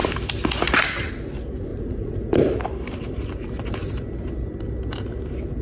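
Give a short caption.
Unwrapping an MGA's Miniverse toy capsule.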